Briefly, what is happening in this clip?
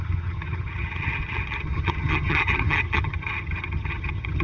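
ATV engine running steadily while riding along a dirt trail, heard on board the machine, with no sharp revving.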